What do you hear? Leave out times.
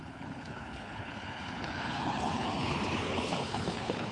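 A vehicle passing on the road.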